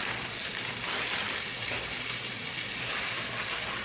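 Crinkling plastic bag and rustling spinach leaves as spinach is pulled out of the bag and tossed in a bowl, a steady crackly rustle with small scattered clicks.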